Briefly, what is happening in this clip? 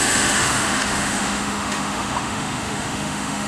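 Fire brigade vans and light fire engines driving past on a wet road: engine noise and tyre hiss swell and fade as each passes.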